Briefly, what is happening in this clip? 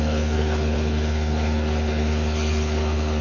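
Steady deep hum through a venue sound system, with a stack of fainter steady tones above it and no change in pitch or level.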